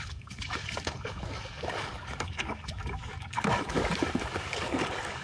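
Water splashing and sloshing as feet wade through a shallow muddy pond, with one loud splash about three and a half seconds in as a thrown bucket hits the water.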